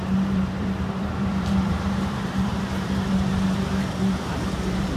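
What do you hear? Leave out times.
Outdoor road traffic with a steady low hum running underneath.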